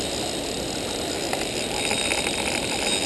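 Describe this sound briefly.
Spinning reel being cranked to retrieve a lure, its gears whirring in two short spells, over a steady low background rush.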